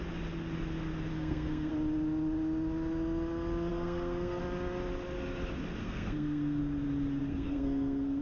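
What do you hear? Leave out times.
Motorcycle engine heard from the rider's seat while riding at speed.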